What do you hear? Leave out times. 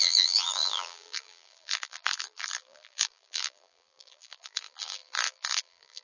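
Handheld trim router cutting grooves into a wooden door panel, heard faint and thin, broken into short ticks and crackles.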